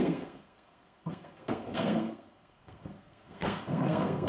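Clear packing tape being slit and torn off a cardboard shipping box, in three long tearing strokes about a second and a half apart.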